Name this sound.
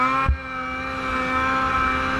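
snowmobile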